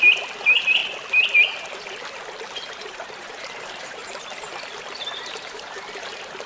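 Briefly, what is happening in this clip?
Rushing river water running over rocks.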